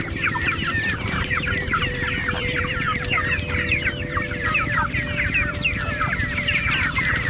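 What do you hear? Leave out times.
A flock of young chickens clucking and cheeping as they feed on scattered rice.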